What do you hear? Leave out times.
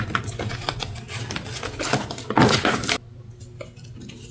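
Dyed gym chalk crushed and crumbled between the fingers.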